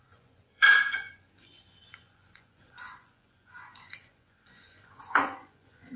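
A small steel cup clinks once against a ceramic bowl about half a second in, then a wooden spoon scrapes and taps softly in the bowl as it stirs a dry, coarse spice mix, with a louder knock of spoon on bowl about five seconds in.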